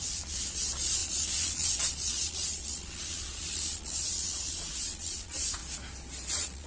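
Whiteboard duster rubbing over a whiteboard in repeated quick wiping strokes, erasing the marker writing.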